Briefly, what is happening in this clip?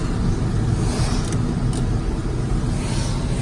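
Car cabin road noise while driving on a wet road: a steady low rumble of tyres and engine.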